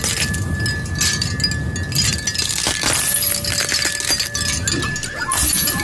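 Glassy, chime-like tinkling: light clinks over a few long, steady ringing tones.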